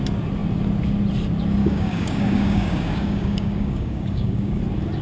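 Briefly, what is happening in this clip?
A motor running steadily at an even, low pitch, with wind buffeting the microphone.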